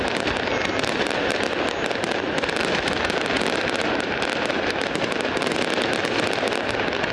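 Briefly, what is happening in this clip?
Fireworks display going off in a steady, dense run of bangs with no pause.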